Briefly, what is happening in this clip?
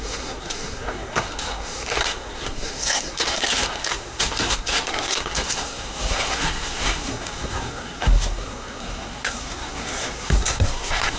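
Close-up mouth sounds of chewing a hamburger: wet clicks and smacks, with crinkling of the burger's paper wrapper.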